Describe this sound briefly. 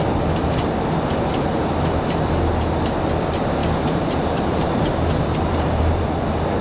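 Steady flight-deck noise of a Boeing 737-800 in flight: a dense rush of airflow around the cockpit with a low engine hum underneath.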